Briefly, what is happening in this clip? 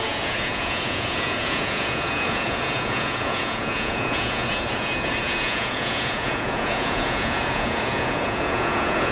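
Freight cars rolling past on a sharp curve, their wheels squealing against the rail in several high, shifting tones over the steady rumble of the train: flange squeal from the curve.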